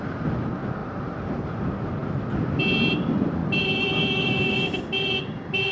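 Vehicle horn honking four times, starting about halfway in, the second blast the longest, over the steady running and road noise of a motorcycle on the move.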